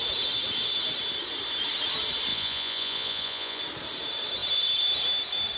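Small jet aircraft's turbine engine running as it taxis, a steady high whine over a rushing noise, a little louder about four and a half seconds in.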